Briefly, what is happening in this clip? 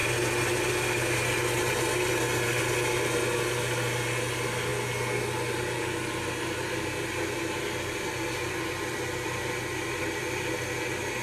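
Belt-driven spindle of a CNC-converted Grizzly G0704 mini mill and its VFD-driven motor running steadily at 60 Hz, about 3,060 rpm.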